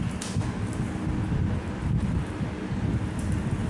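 Uneven low rumbling noise, like moving air on the microphone, with a few faint clicks in the first second as a cloth tape measure is handled.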